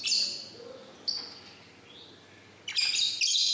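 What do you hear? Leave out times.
Lovebirds calling.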